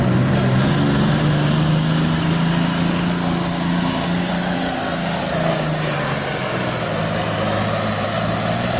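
Heavy diesel super stock pulling tractor engine running steadily, its note dropping slightly about half a second in.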